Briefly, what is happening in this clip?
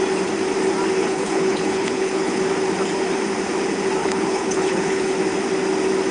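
Boeing 747-400 cabin noise while taxiing: a steady drone from the engines at low power, with a constant hum on one note.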